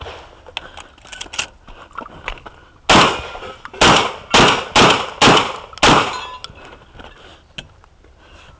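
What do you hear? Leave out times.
Shotgun fired in two quick strings.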